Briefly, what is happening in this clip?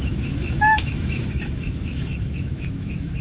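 Outdoor ambience in marshy grassland.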